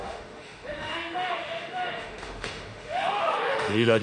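Men's raised voices calling out in a large hall, with a few sharp knocks in between. A voice grows loud near the end.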